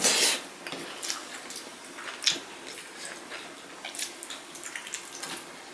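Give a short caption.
Close-miked eating by hand: fingers squelching through rice and curry, and wet smacking chewing, in many short sounds.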